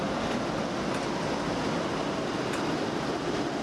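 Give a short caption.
Trains passing through the station.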